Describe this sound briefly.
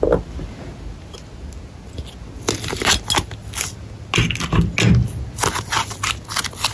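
Close handling noises: scattered clicks and taps, with several louder rustling, scraping bursts as hands lift and move a glitter-coated cardboard cutout on a glass tray.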